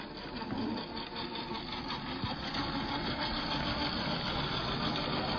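Traxxas TRX-4 RC crawler on Deep Terrain Traxx track units, its electric motor and geared drivetrain whirring as it crawls over grass and dirt. It grows louder as it comes up close.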